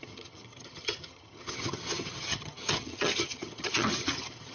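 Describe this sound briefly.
Cardboard shipping box being torn open by hand: a series of irregular short rips and scrapes of cardboard and packaging.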